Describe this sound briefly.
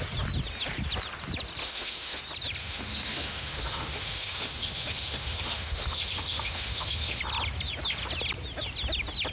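A brood of chicks peeping continually: many short, high calls, each sliding downward in pitch, overlapping one another, over a low rumble.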